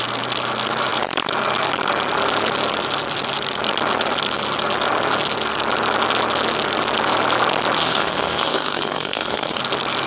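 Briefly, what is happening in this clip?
Motorcycle engine running steadily while riding a gravel track, mixed with constant wind and tyre noise.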